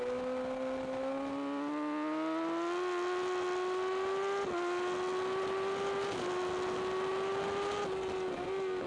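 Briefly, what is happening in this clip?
Sport motorcycle engine at high revs, recorded on board with wind rush.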